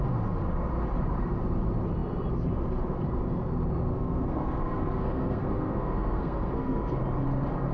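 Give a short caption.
Car driving on a road, heard from inside the cabin: a steady mix of engine and tyre noise.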